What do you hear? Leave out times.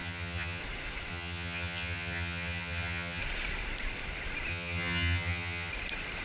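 Steady wash of sea surf over rocks.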